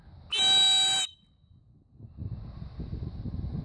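A single loud blast on a dog-training whistle, a steady pitched tone lasting under a second: the stop signal telling the running dog to halt and sit. A low rumbling noise follows in the second half.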